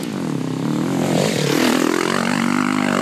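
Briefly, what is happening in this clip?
KTM 250 SX-F motocross bike's single-cylinder four-stroke engine being ridden, revving up and down again and again with its pitch rising and falling as the throttle is worked.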